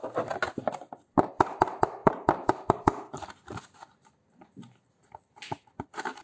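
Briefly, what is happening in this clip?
A rapid run of sharp clicks and scrapes, thinning to scattered clicks.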